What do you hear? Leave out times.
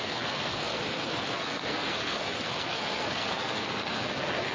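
Shallow mountain stream flowing over rocks and stones, a steady rush of water close to the microphone.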